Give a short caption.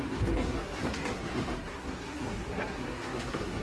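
Steady rushing and rumbling noise inside a small racing sailboat's cabin.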